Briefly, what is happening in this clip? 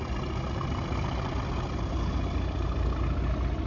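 Class 37 diesel locomotive's English Electric V12 engine running as it moves off.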